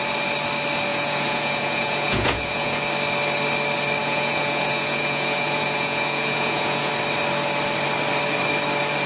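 Vacuum pump running steadily with a constant whine, drawing vacuum on a bagged fibreglass layup for resin infusion. A single brief knock about two seconds in.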